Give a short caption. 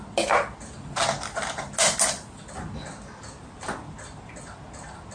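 Sharp clicks and taps of small plastic parts and a plastic glue bottle being handled and set down on a wooden board.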